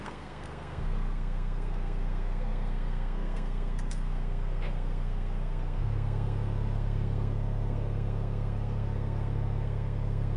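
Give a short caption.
Steady low bass test tones played through a freshly refoamed Pioneer CS-G9900 loudspeaker, testing the new foam surrounds.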